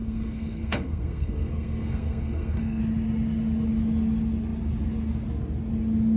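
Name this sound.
ship engine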